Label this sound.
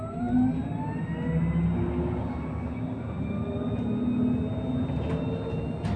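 electric bus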